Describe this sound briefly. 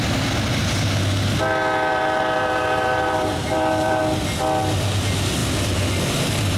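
Norfolk Southern freight train's GE diesel locomotives approaching and passing with a steady engine rumble and wheel noise.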